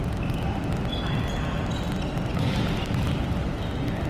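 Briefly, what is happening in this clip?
Indoor volleyball play on a hardwood court: the ball struck sharply a few times, with short high squeaks of shoes on the floor in between, over a steady background hum.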